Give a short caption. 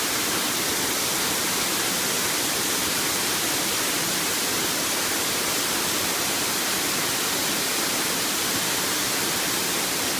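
Water raining steadily from the pipes of a pipe liquid distributor onto a steel grating during a water flow test: a constant rushing hiss of many falling streams.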